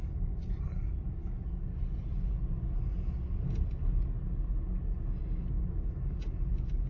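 A car driving at steady speed: a steady low rumble of engine and road noise.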